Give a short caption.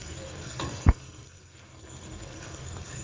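Chicken pieces sizzling in a stainless steel kadhai as a spatula turns them, with scrapes and knocks of the spatula against the pan.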